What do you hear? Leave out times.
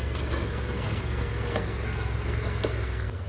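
Side-by-side utility vehicle running steadily as it drives across a rough pasture, its engine a continuous low drone, with scattered knocks and rattles from the ride.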